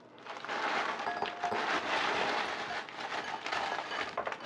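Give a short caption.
Frost-coated frozen fruit chunks being tipped out of a plastic bag into a glass bowl.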